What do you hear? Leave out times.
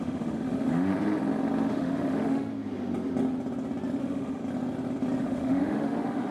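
Turbocharged Mazda 13B two-rotor rotary engine in a Datsun drag car running at a steady held speed.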